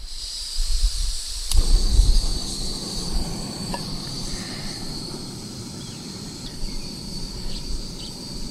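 Backpacking propane canister stove lit with a single click about one and a half seconds in, then its burner flame hissing steadily. A thin, steady high-pitched insect trill runs underneath.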